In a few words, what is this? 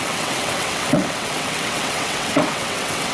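axe chopping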